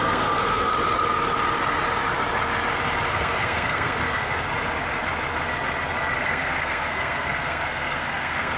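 Diesel engine of a Kenworth W900L semi truck idling steadily, with a faint high whine above the engine noise.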